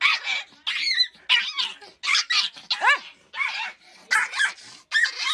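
Small puppy yapping over and over, short high-pitched yelps about two a second, several sliding down in pitch.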